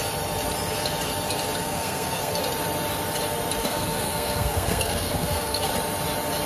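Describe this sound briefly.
Aluminium-tube latexing machine running: a steady mechanical rattle and hiss as tubes feed along its roller conveyor and rotary turret.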